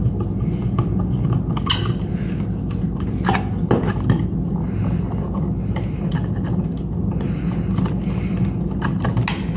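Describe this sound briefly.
Scattered small clicks and scrapes of a screwdriver turning the terminal screws on a plastic Wi-Fi wall switch as wires are fastened.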